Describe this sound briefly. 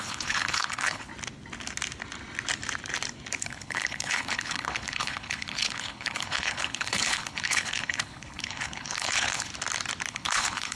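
Thin clear plastic wrapper crinkling and rustling in the hands as a small toy figure is unwrapped. It comes in irregular bursts.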